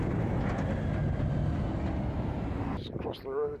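Farm tractor towing a large trailer passing close by on the road, a steady engine and tyre rumble that slowly fades and cuts off about three seconds in. A man's voice follows briefly near the end.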